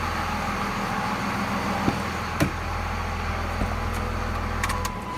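1999 Dodge Ram 2500's 5.9-litre 24-valve Cummins inline-six turbodiesel idling steadily, with a few sharp clicks over it; the engine sound fades near the end.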